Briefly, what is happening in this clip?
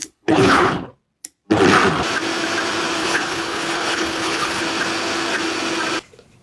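Countertop blender blending a rice-and-milk bread batter: a few short bursts and clicks.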